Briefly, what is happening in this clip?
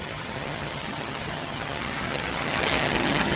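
Waves breaking on the shore.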